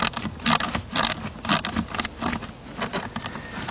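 Phillips screwdriver backing a screw out of a plastic HVAC blend door actuator: a run of light, irregular clicks and scrapes, a few each second.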